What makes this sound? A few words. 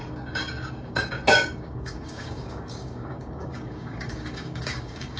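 cutlery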